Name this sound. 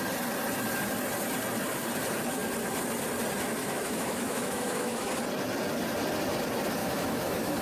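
tractor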